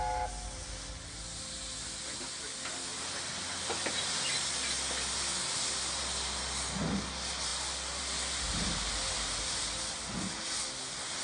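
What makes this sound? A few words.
steam locomotive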